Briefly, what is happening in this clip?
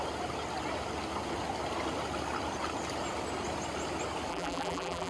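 Steady rush of a fast-flowing mountain stream, a continuous wash of running water.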